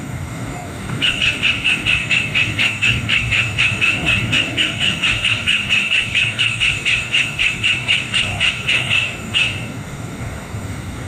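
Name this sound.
kingfisher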